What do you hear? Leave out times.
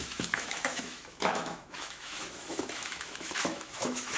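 Cardboard shipping box being opened by hand: flaps pulled open and the plastic wrapping and paper inserts inside rustling and crinkling in irregular bursts.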